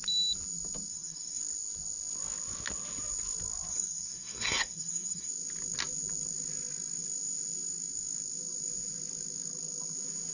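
Insects buzzing in a loud, steady, high-pitched drone, with three short sharp clicks in the middle and a faint low hum underneath.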